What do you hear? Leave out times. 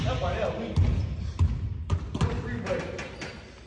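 Basketball dribbled and bouncing on a hardwood gym floor, a run of quick bounces with short high sneaker squeaks, echoing in the hall.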